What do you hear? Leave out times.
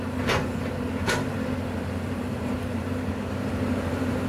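Caterpillar 320D long-arm excavator working, its diesel engine running at a steady drone, with a handful of sharp knocks from the digging at irregular intervals.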